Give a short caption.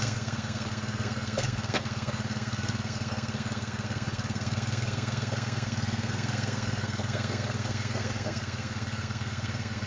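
John Deere compact tractor's diesel engine idling steadily, its level swelling slightly now and then.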